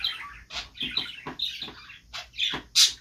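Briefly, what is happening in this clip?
Small birds chirping in quick, irregular bursts, with several sharp clicks or knocks in between.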